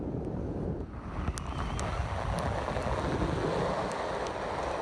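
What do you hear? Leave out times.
Wind buffeting the microphone from a moving car, swelling and easing in gusts, over tyre and road noise on wet pavement.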